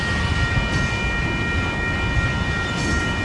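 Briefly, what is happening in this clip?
Loaded covered hopper cars of a Union Pacific freight train rolling past with a steady rumble.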